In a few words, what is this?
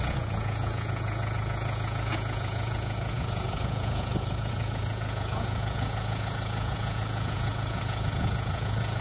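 tractor engine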